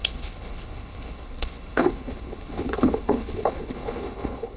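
A handful of faint clicks and taps from a screwdriver turning screws into the plastic ice maker panel of a fridge freezer door, bunched about two to four seconds in.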